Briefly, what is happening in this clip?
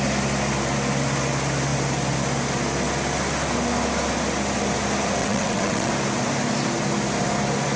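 Diesel engine of a JCB tracked skid-steer loader running steadily under load as it grades sand with a leveller blade. Its note wavers slightly as it works.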